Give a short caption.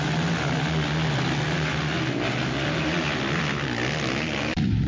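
Racing ATV engines revving, the pitch rising and falling over and over as the quads are worked through the trail.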